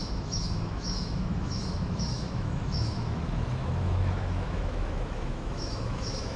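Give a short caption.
City street ambience on a cobbled street.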